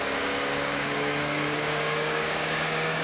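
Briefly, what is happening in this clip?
Turbocharged Mitsubishi Lancer Evolution four-cylinder engine running under load on a rolling road.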